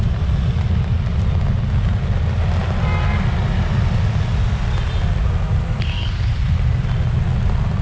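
Typhoon wind buffeting the microphone with a heavy, steady rumble, over the hiss of driving rain and traffic on a flooded road. A brief sharp click with a short high chirp comes about five and a half seconds in.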